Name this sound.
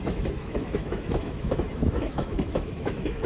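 steam locomotive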